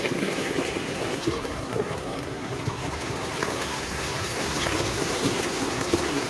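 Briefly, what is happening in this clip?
Water trickling and splashing along the hull of a paddled kayak.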